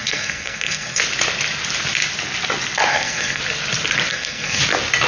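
Stew sizzling in a pot on the stove while a spoon stirs it, with scattered clicks of the spoon against the pot.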